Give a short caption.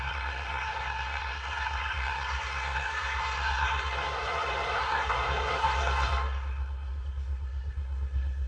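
Canadian National SD70M-2 diesel locomotive hauling a freight train toward the listener, its low engine rumble growing steadily louder as it nears.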